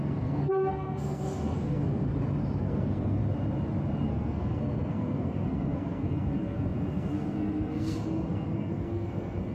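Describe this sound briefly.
Queensland Rail electric multiple-unit trains moving through the station: steady rail noise with motor whine slowly rising and falling in pitch.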